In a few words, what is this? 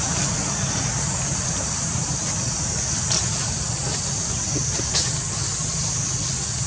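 insects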